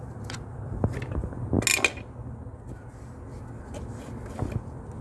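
Flathead screwdriver clicking and scraping against the metal hose clamp on the clutch fluid reservoir hose, with a louder run of metal scrapes about one and a half seconds in as the hose is worked loose.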